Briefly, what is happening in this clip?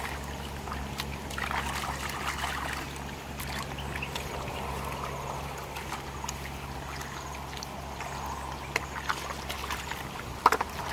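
Hands sloshing and splashing in shallow muddy water while groping in the mud for fish.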